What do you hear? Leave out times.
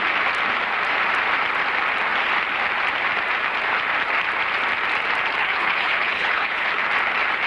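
Studio audience applauding, a steady, even clapping.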